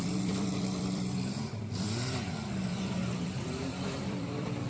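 Demolition derby car engines running, one revving up and dropping back about two seconds in, with smaller rises in engine speed after.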